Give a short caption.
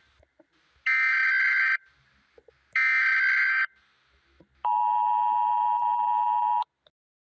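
US Emergency Alert System alert.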